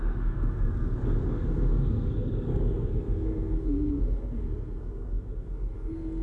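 A loud, steady low rumble, with a short pitched tone that falls away about three and a half seconds in and another near the end.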